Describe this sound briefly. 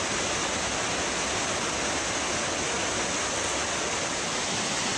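Steady rushing of the Genesee River's waterfalls.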